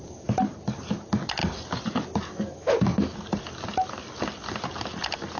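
A utensil stirring slime mixture in a plastic tub, scraping and tapping against the plastic in irregular clicks, a few of them louder.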